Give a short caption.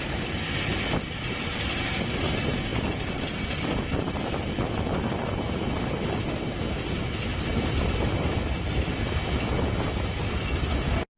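Jet engine noise from a Boeing 747-400 freighter on final approach and landing, a steady rushing sound.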